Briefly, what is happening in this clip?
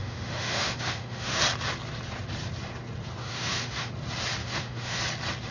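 Soapy sponges squeezed again and again in thick foam by gloved hands.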